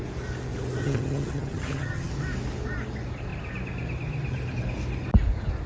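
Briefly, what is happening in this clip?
Birds calling in the valley: short chirps.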